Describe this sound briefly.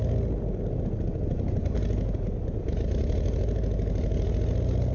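Verner 3V three-cylinder radial aircraft engine running with its propeller turning.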